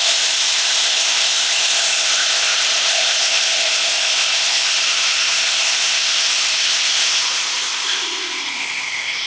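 A mains-powered electric motor, the meter's plugged-in test load, switched on and running at steady speed with a loud whirring hiss and one steady hum. About seven seconds in it loses power and winds down, its pitch falling as it slows.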